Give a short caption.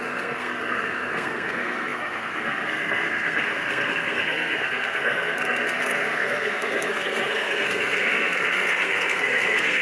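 Lionel Lionmaster Union Pacific 4014 Big Boy O gauge model locomotive and train running on three-rail track, a steady rolling and motor noise.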